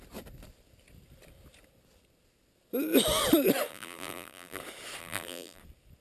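A person coughs about three seconds in: one harsh, voiced cough lasting about a second, the loudest sound here, over low rustling.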